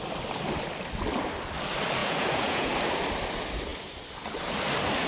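Small waves breaking and washing up the beach, swelling twice, about three seconds apart.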